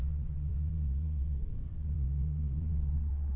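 Toyota GR Supra (MK5) engine and road rumble heard from inside the cabin while driving: a steady low drone that gets a little louder about two and a half seconds in.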